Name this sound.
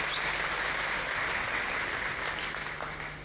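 crowd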